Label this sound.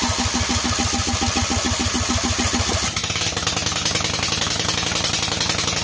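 lawn tractor engine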